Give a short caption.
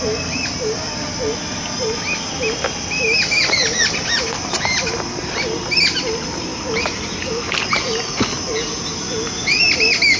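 Birds chirping in short arched phrases, on and off, over a steady high insect drone.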